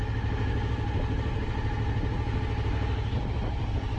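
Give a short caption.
Suzuki V-Strom 650's V-twin engine running steadily near idle as the bike is ridden at walking pace in a tight slow-speed circle.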